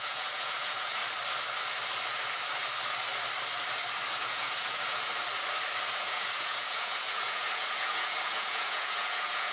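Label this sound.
bandsaw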